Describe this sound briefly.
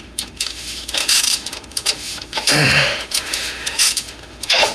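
Hand wrench tightening bolts under a mower: scattered short runs of metal clicks and tool clatter.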